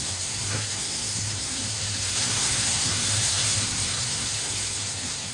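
Water pouring from a gooseneck tub faucet into an empty freestanding bathtub: a steady stream of splashing hiss that slowly fades near the end.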